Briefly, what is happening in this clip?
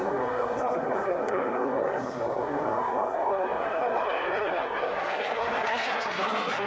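Saab JAS 39C Gripen fighter's single turbofan jet engine, heard from the ground as the jet flies its display. The noise stays loud throughout.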